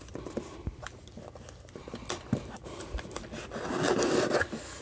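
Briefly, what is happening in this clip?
Cardboard packaging being handled: a paper sleeve slid along a cardboard box, with soft scraping and rubbing and scattered light clicks and knocks.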